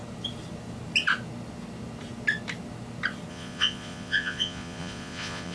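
Dry-erase marker squeaking on a whiteboard in about nine short squeaks spread over the first four and a half seconds, as wedge bonds and letters are drawn. Under it, a steady low hum.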